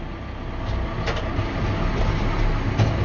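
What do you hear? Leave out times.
Caterpillar 420F IT backhoe loader's diesel engine running under load as the machine drives around.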